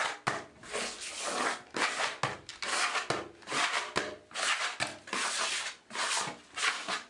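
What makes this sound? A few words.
sponge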